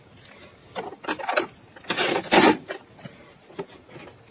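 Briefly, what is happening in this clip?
Scattered clicks, taps and rattles of plastic trim and small metal parts being handled and fitted in a car's floor area.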